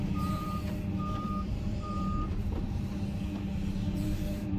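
Excavator's travel alarm beeping about once a second over its steadily running diesel engine as the machine travels. The beeping stops about two seconds in, and the engine runs on.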